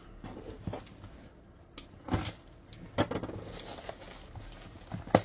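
A cardboard box being handled and pulled out of a black plastic bag: a few sharp knocks and taps, with plastic crinkling through the second half.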